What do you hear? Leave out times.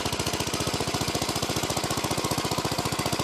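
Engine of a 1972 Gravely Super Convertible walk-behind tractor running steadily under load, driving a dog eater snowblower attachment that is throwing snow.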